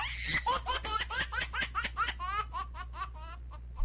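High-pitched laughter, like a baby's: a rapid run of short rising-and-falling 'ha' sounds that grows weaker and stops about three and a half seconds in, over a steady low hum.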